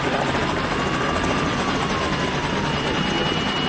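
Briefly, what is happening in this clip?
Helicopter rotor chopping steadily with police sirens wailing beneath, their pitch slowly rising and falling over and over.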